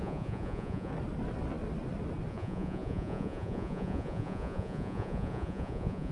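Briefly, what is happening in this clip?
Harley-Davidson Sportster 883's air-cooled V-twin engine running steadily at cruising speed, heard under wind rushing past a helmet-mounted camera.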